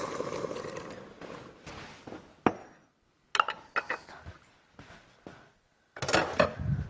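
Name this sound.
pouring liquid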